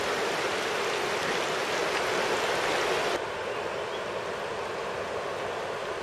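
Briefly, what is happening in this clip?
River water flowing over stones in a shallow riffle, a steady hiss of running water.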